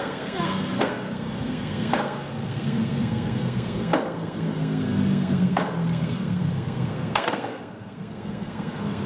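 A wooden chair knocked down repeatedly on a tiled floor: about six sharp knocks at uneven spacing, a second or two apart.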